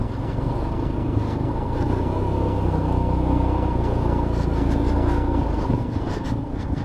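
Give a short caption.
Motorcycle engine running under way through a water crossing on a mountain road, its note rising and falling over a heavy low rumble.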